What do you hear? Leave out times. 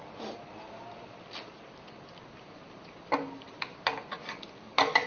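Metal spoon and fork clinking and scraping against ceramic plates and bowls during eating.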